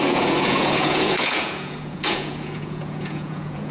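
Small plastic dynamics cart rolling fast along an aluminium track, a rattling whirr for about a second and a half that ends in a knock as it strikes the force-sensor barrier. A second sharp knock follows just under a second later, then only a low steady hum.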